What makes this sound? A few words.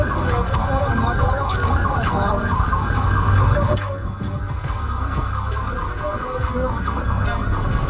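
siren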